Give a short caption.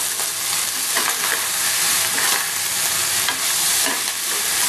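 Rice and diced capsicum frying in an aluminium pressure-cooker pot with a steady sizzle, while a metal spoon stirs and tosses it, clicking and scraping against the pot now and then.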